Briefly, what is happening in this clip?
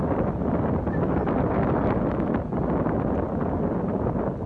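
Wind buffeting the microphone.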